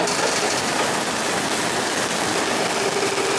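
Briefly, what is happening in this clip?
Spanish omelette of egg and cubed potato sizzling in olive oil in a frying pan, a low steady crackle.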